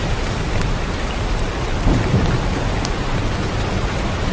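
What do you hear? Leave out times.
Heavy rain falling steadily.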